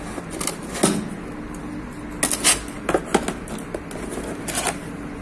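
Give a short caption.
Hands handling a boxed hair dryer and its clear plastic nozzle attachment in a plastic box insert: scattered plastic clicks and knocks.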